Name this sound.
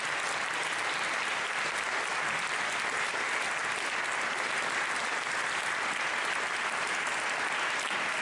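applause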